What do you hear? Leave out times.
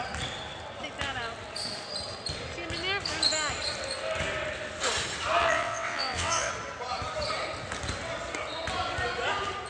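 Game sounds of indoor basketball on a hardwood court: the ball bouncing in scattered knocks, short sneaker squeaks, and players' voices calling out, all echoing in a large gym.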